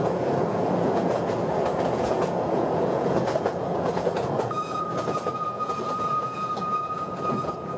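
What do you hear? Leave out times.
Narrow-gauge train running, heard from its open carriage: a steady rumble of wheels on rails with clacking over the rail joints.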